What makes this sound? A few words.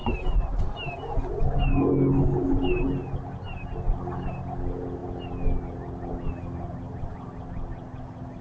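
bird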